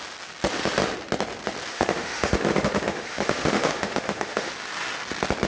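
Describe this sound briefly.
Aerial fireworks going off in quick succession.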